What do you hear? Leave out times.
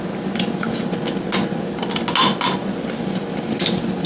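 Boiled blue crab shell being cracked and picked apart by hand.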